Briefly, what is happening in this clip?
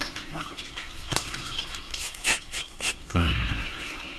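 Wet squelching and dripping as a whole sturgeon is gutted, with scattered knocks and scrapes of a knife and cleaver against a wooden chopping block.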